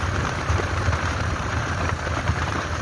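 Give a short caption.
A vehicle's engine running steadily while on the move, with wind rushing over the microphone.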